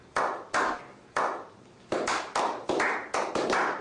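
A slow clap by a small group of people: single hand claps spaced about half a second apart, quickening after about two seconds into faster clapping at about four to five claps a second.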